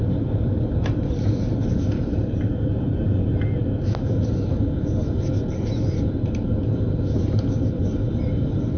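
Fine paintbrush scratching and dabbing over the plastic surface of a scale model: faint, irregular scratchy strokes over a steady low hum, with one sharp click about three and a half seconds in.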